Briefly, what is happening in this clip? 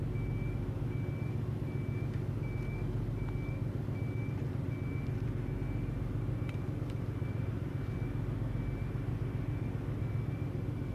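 High-speed catamaran car ferry's diesel engines running at low speed while it manoeuvres, a steady low hum.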